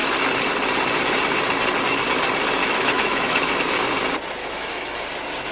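Steady machinery-like noise with no distinct rhythm or pitch. It drops abruptly to a quieter level about four and a half seconds in.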